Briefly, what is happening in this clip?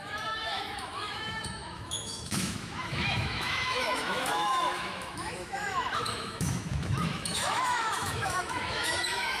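Volleyball rally sounds in a school gym: the ball being struck and hitting the hardwood floor at intervals, with voices calling out, all echoing in the large hall.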